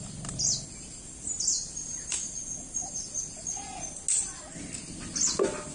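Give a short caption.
Sharp knocks and clicks at irregular intervals as food is cut on a boti blade over a wooden board.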